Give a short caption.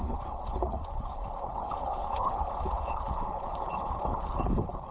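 Muffled underwater sound picked up by a camera held below the surface: a steady rush of moving water against the housing, with scattered clicks and knocks.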